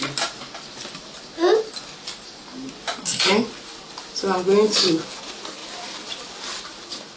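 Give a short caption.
Industrial lockstitch sewing machine stitching a curved seam in stop-and-go runs.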